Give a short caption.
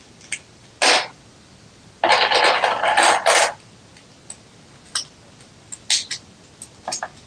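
African grey parrot rummaging through a plastic tray of toy money: toy paper bills rustle in a few longer bursts, with sharp clicks and taps scattered in between.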